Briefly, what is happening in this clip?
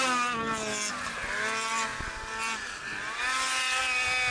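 Snowmobile engine revving up and down over and over, its pitch rising and falling as the machine accelerates and eases off.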